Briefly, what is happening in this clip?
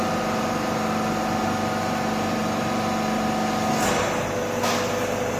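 Hydraulic power pack of a 300-ton deep drawing press running through a pressing cycle: a steady machine whine whose pitch and strength shift a few times as the ram travels and takes the load. A few sharp clacks are spread through the cycle.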